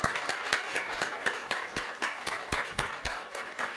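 Audience applauding: many hands clapping together, with a few claps close by standing out about four times a second.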